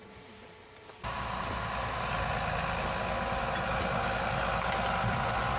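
A motor vehicle engine comes in abruptly about half a second in and then runs steadily with a deep rumble.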